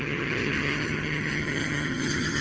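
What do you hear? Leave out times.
Jet airliner's engines at takeoff power.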